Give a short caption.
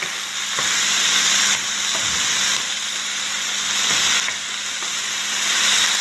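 Diced white squash and carrots sizzling in a nonstick wok as they are stirred with a wooden spatula.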